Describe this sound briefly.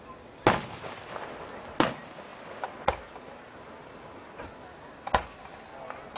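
Aerial fireworks shells bursting.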